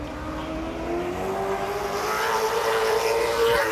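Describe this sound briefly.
A race car passing close by on the track.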